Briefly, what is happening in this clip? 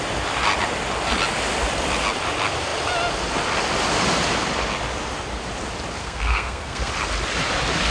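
A flock of greater flamingos calling in flight: many goose-like honks overlapping throughout.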